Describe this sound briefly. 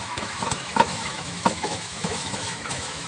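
Dry grass and twigs rustling and crackling as a litter of puppies squirms about in them, with a few brief sharp sounds in between.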